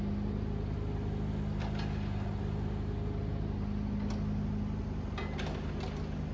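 Kubota U27-4 mini excavator's diesel engine running steadily at raised revs while the machine slews its upper structure round and back, with a few short clicks from the working machine.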